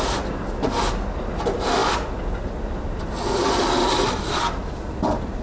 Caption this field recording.
Street sounds after a snow storm. Man shoveling the snow from the sidewalks. Zoom h6